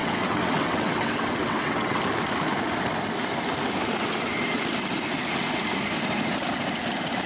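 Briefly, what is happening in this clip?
A vehicle's motor running steadily and close by.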